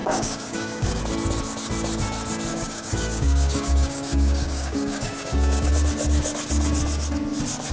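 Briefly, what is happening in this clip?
Sanding block with sandpaper rubbed by hand back and forth over a plywood cabinet panel, scuffing down a dried coat of sanding sealer before the urethane top coat.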